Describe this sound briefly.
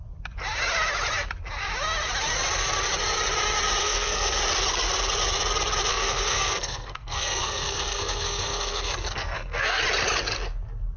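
Small electric motor and gearbox of a toy RC rock crawler whining in stop-start bursts as it is driven over dirt.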